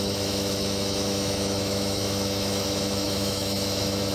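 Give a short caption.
Truck engine and hydraulic pump running steadily while a Palfinger PK32080 articulating crane is worked and its boom unfolds. A constant, even machine hum made of several steady tones, with no break.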